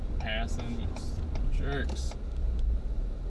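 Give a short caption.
Steady low rumble of a Ford F-350 pickup's engine and tyres heard from inside the cab while driving, with indistinct speech over it in short stretches.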